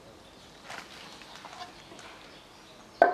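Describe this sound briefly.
Handling noises at close range: a few short clicks and knocks.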